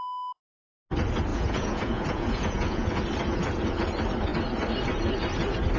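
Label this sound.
engine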